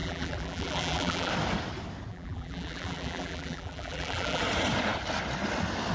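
Small waves washing up onto a sandy beach and draining back, each wash swelling and fading about every three seconds.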